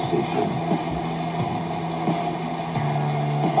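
A 1977 Panasonic RF-2200 portable radio's speaker playing a long-distance AM station in a gap between programmes, with no speech. A steady low hum with faint static runs under it, and the hum drops slightly in pitch about three seconds in.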